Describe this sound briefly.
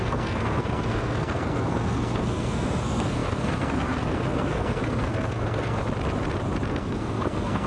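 A race car's engine running hard at racing speed, heard from a camera mounted on the car, with loud wind buffeting the microphone over a steady low engine hum.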